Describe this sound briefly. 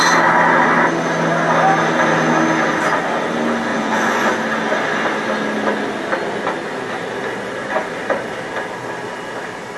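A train going by on the track.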